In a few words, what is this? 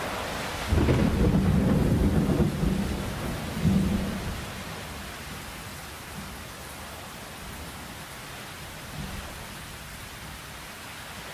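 thunderstorm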